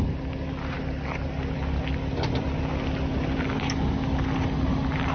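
Ram pickup engines running steadily under load as one truck tows a stuck one out of soft ground, the rumble growing gradually louder, with a few scattered knocks and clicks.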